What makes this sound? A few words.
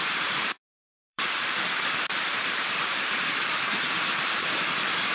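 rain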